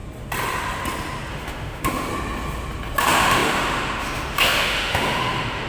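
Badminton rackets striking a shuttlecock in a rally: four sharp hits about a second to a second and a half apart, each ringing on in the echo of a large sports hall.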